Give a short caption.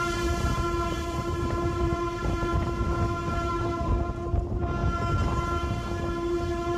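Horn of an EMD G22 diesel locomotive blowing one steady, unbroken note, over the low rumble of the engine and the train rolling slowly on the track.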